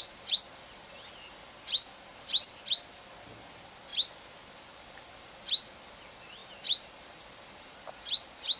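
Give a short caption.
Female purple-rumped sunbird calling: short, sharp, high chirps that sweep steeply down in pitch, repeated many times, singly or in quick twos and threes.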